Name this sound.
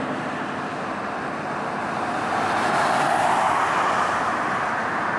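jet engine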